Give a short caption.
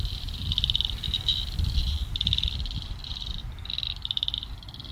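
Frogs calling from the creek.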